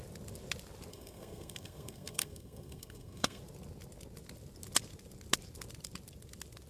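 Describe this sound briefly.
Wood fire burning in a fireplace.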